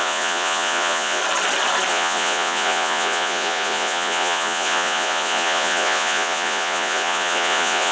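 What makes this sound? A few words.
concrete grinder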